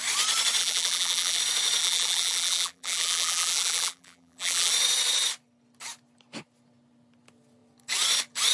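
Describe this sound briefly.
Small power drill run in several trigger bursts, each spinning up with a rising whine, boring holes in a wooden crankbait body.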